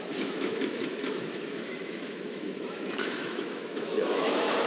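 Badminton rally: sharp cracks of rackets striking the shuttlecock over a steady crowd murmur. Near the end the crowd cheers, swelling louder as the point is won.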